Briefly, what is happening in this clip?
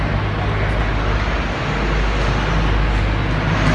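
Railway station platform ambience.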